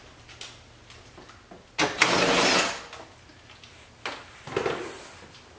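Cordless drill boring a small pilot hole through a Corvette's rear bumper: a burst of drilling about a second long a little past one and a half seconds in, then a second, shorter burst about four and a half seconds in.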